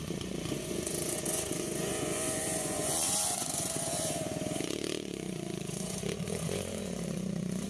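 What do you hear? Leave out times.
Trail dirt bike engine running as it is ridden off-road, the revs rising and falling repeatedly with throttle changes, with scattered knocks from the bike over rough ground.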